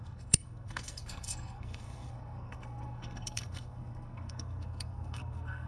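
Metal climbing gear clinking and jangling: carabiners and cams knocking together on a harness rack, with a sharp click about half a second in.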